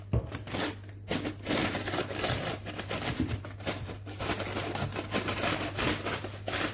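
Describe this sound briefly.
Baking paper crinkling and rustling as it is handled around a springform pan and cut with scissors, in quick, uneven bursts.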